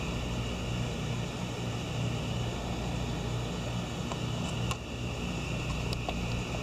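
A steady machine hum with a low drone and an even hiss, unchanging throughout, with a faint click a little over four and a half seconds in.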